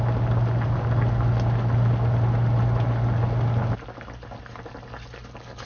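Soy-based broth bubbling as rock bream simmers under an aluminium-foil drop lid in a cast-iron pot, over a steady low hum. Bubbling and hum cut off suddenly about three and a half seconds in. Near the end the foil lid crinkles as it is lifted.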